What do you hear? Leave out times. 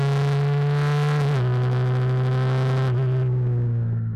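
Yamaha YZF-R15's 150 cc single-cylinder engine running hard at high revs, heard close up from the bike itself, with small steps in pitch at gear changes.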